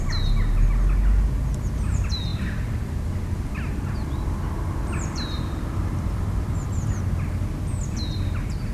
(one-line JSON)
{"title": "Norra Vånga - Norra Vånga village", "date": "2016-03-03 15:20:00", "description": "Field recording of the village Norra Vånga on a sunny spring day. Recorded with Zoom H5 using custom made binuaral microphones. Sounds best with headphones.", "latitude": "58.28", "longitude": "13.27", "altitude": "111", "timezone": "Europe/Stockholm"}